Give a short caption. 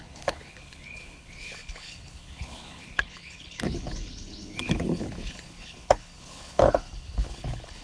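Rod, spinning reel and boat handling noise: irregular clicks and knocks with a few heavier thumps, as a jerkbait is cast and reeled in from a small bass boat.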